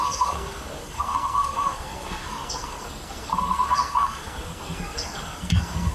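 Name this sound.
bird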